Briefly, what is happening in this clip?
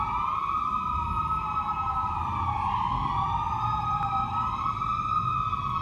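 Several police patrol car sirens wailing at once, their slow rising and falling tones overlapping out of step with each other, over a low rumble of vehicle engines.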